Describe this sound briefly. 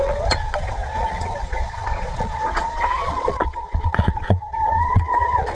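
Muffled, wavering screams heard underwater in a free diver's GoPro recording: short rising-and-falling cries early on.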